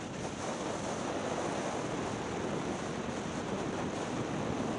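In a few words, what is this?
skis on snow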